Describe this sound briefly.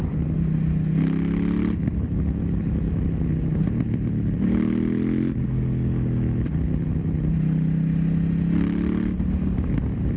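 KTM Duke 790's parallel-twin engine on its standard exhaust, heard while riding.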